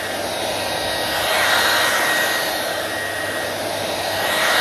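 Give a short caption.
Handheld hair dryer blowing steadily on wet hair, with a thin steady whine over the rush of air.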